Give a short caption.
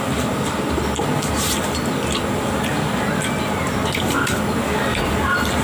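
Scattered light clicks and clacks of boiled scallop shells being pulled apart and handled by hand during eating.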